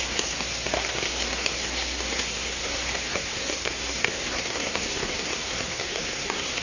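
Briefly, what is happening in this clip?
Steady rain falling on a surface: a dense, even hiss of many drops ticking.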